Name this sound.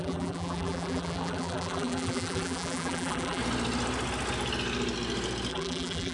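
truck engine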